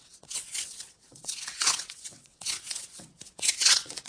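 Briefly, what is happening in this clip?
Paper masking tape being peeled off its roll and wound around a bent wire, in many short, irregular ripping pulls with some crinkling of the tape.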